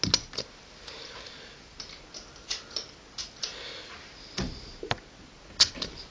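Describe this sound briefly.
Scattered light clicks and knocks of handling, irregularly spaced with quiet between, about a dozen in all.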